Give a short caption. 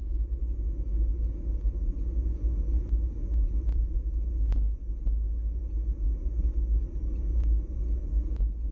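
Steady low wind rumble buffeting a GoPro Hero4 Session's microphone as the bicycle rides along, with occasional sharp clicks.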